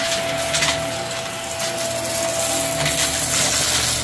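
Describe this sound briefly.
Hart cordless stick vacuum switched on.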